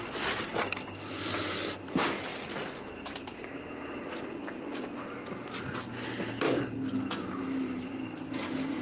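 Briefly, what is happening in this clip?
Scattered footsteps, scuffs and knocks on concrete and rubble inside a small concrete air raid shelter.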